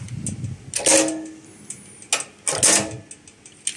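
A few sharp clicks and light metallic clinks from the steel parts of a slingshot target machine being handled, the loudest about a second in and another near three seconds.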